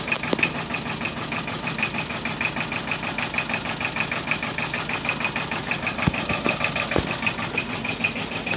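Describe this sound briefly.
Tata Ace's small diesel engine idling with an even, rhythmic beat, run after a coolant refill to circulate the coolant before the air is bled from the system.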